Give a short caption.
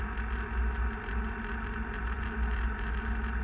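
Steady vehicle engine running with wind and tyre noise while travelling along a gravel road.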